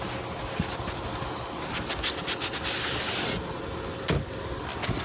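Cardboard box and packaging being handled: light rustling and clicks, a scraping slide about two and a half seconds in, then one sharp knock a second later.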